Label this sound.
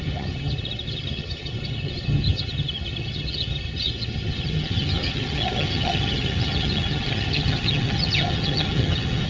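bird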